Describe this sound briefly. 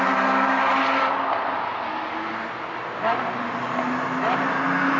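Several track-day cars driving down the circuit straight one after another, their engines revving and changing pitch as they accelerate and shift gear, with more than one engine note often heard at once.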